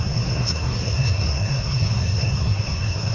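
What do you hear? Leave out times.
Insects trilling steadily at one high pitch over a steady low rumble, with a few faint clicks.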